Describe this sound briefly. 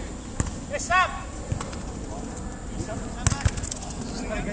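Small-sided football match on artificial grass.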